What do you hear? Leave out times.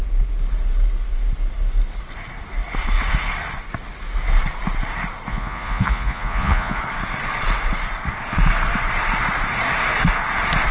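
Skis sliding over packed, groomed snow: an even scraping hiss that builds louder as the skier picks up speed, with wind rumbling on the microphone and a few sharp knocks.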